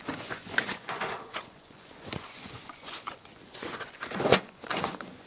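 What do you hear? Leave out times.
Rustling and scraping as the tar-paper winter wrap and twine on a pallet of packed beehives are handled, in irregular bursts.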